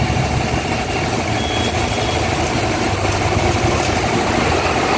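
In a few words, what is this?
road traffic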